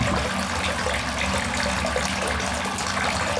Sound effects > Objects / House appliances
Runnning bath
the bath at home running
bath, bubbles, running, warm, water